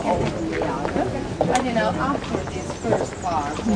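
A group walking on a paved path: scattered clicks of shoes on the pavement under the chatter of several voices.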